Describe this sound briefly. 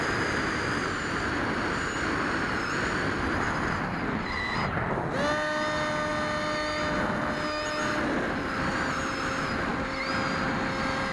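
Electric whine of a 3000Kv brushless inrunner motor and propeller on a Zaggi flying wing in flight, heard through the onboard camera with heavy wind rush. At full throttle the rushing noise dominates.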